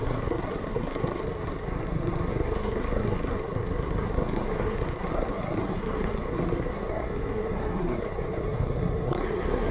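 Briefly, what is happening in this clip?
Motorcycle engine running at a steady road speed on a ride.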